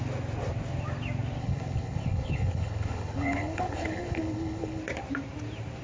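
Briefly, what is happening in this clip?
Large knife chopping into a plucked chicken carcass.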